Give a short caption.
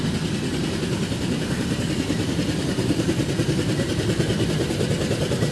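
5-inch gauge live-steam model of a NSW C38 class locomotive.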